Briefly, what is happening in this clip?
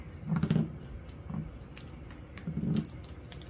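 Clear plastic photocard sleeves and rigid plastic toploaders being handled and a card slid in: scattered light clicks and crinkles of thin plastic.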